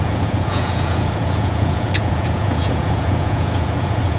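Steady low rumble of a truck's engine heard inside the cab, with a couple of faint clicks about two seconds in.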